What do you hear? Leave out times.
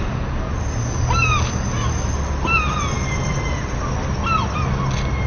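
Birds calling in short, sharp, repeated calls.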